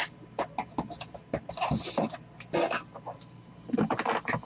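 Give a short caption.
Trading cards being handled and laid down on a table: an irregular run of sharp taps and clicks, with short stretches of rustling and sliding as cards are shuffled and sorted into piles.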